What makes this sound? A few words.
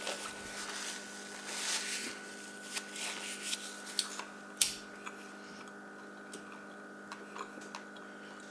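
lighter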